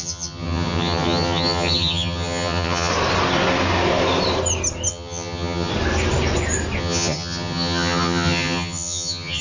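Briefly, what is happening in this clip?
Orange-headed thrush singing: a fast, varied run of whistles and chirps, one phrase after another with short pauses between.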